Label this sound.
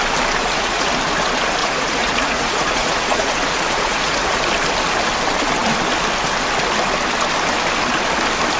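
background noise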